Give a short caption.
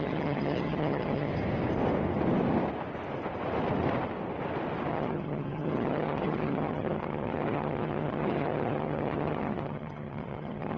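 Riding noise of a moving motorcycle: wind rushing over the microphone over the engine and tyre noise, the level rising and dipping as it goes.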